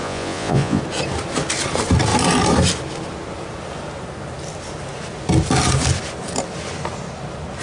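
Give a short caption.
Small objects being handled on wooden shelves and a wooden tabletop: a sharp knock.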